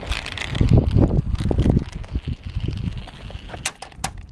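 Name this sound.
marbles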